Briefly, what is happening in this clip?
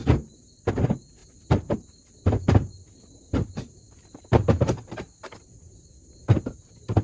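Split firewood being thrown onto a load piece by piece.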